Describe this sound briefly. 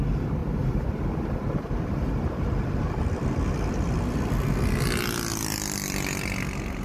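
Car driving at highway speed, heard from inside the cabin: steady engine and road noise.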